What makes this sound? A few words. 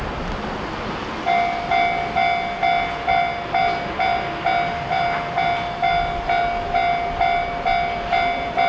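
level crossing alarm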